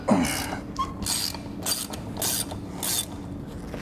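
Socket ratchet clicking in about five short bursts as lug nuts on a tractor's rear wheel are turned loose.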